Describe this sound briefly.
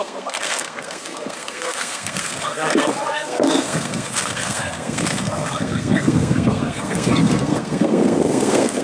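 Voices of players and onlookers calling out and chattering across an open football pitch during a stoppage.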